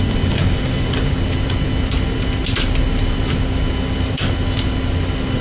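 Scattered light clicks and taps of a small screwdriver, screws and fingers on the plastic underside of an HP EliteBook 840 G1 laptop as the keyboard screws are taken out. A sharper click comes about four and a half seconds in, over a faint steady hum.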